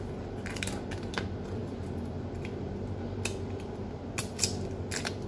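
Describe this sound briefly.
Small kitchen knife nicking and scraping at onion and shallot skins as they are peeled, making irregular sharp little clicks and snips over a steady low hum.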